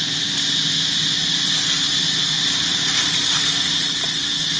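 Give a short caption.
Steady outdoor ambience: a constant high-pitched insect drone over a low, steady hum, with a few faint ticks.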